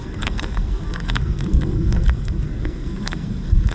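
Light, irregular clicks and ticks from a multiplier (baitcasting) rod and reel being handled while a lure is retrieved, over a low rumble of wind on the microphone. A few louder clicks come near the end.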